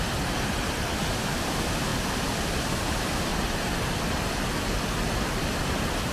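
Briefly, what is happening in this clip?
Shifen Waterfall, a wide ledge waterfall on the Keelung River, pouring steadily into its deep pool: a loud, even rush of falling water that does not change.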